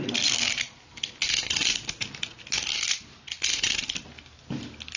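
Utility knife (box cutter) blade being ratcheted out and back in: runs of rapid sharp clicks in about five bursts. Very loud.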